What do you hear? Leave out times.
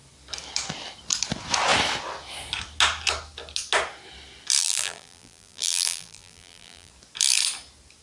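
Ratcheting torque wrench on a bicycle's handlebar stem clamp bolts, working them toward 5 Nm.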